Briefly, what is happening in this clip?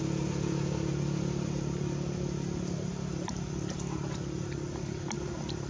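A steady, low engine drone from a passing vehicle, slowly fading away.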